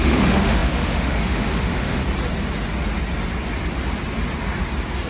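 Tokaido Shinkansen bullet train passing through the station at speed without stopping: a loud, even rush of air and track noise with a deep rumble underneath.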